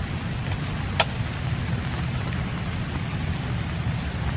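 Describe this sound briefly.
Steady rain falling, an even hiss over a low rumble.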